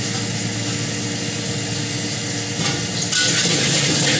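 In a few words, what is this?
frying pan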